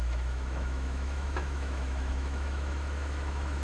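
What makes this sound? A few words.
vehicle engine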